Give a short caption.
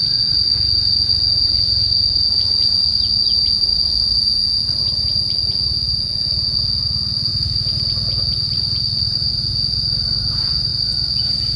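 A steady, high-pitched drone of insects holding one pitch, over a low rumble.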